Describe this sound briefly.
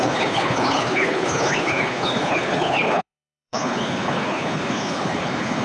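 Outdoor forest ambience: repeated short, high bird chirps that dip and curve in pitch, over a steady background hiss.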